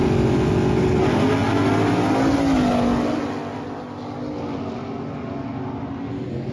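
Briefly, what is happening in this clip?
Vintage drag cars' engines at the starting line.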